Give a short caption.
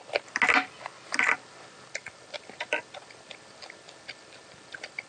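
Raw cucumber being bitten and chewed close to the microphone.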